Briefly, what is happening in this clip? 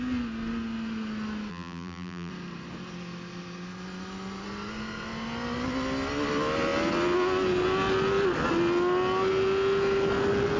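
BMW S1000RR superbike's 999 cc inline-four engine at racing revs. It climbs and falls repeatedly as the bike accelerates out of corners and slows into them.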